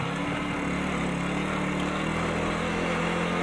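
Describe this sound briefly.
Small moped-type motorcycle engine running as the bike rides along, heard from the rider's seat. Its steady note dips and picks back up several times.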